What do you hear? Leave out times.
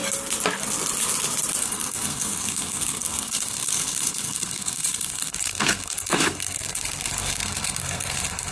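Cleaver chopping a fish on a wooden chopping block.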